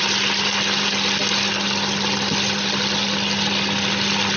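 Bacon, asparagus and carrot sizzling in hot bacon fat in a frying pan as they are stirred with a wooden spatula, with a few light spatula taps over a steady low hum.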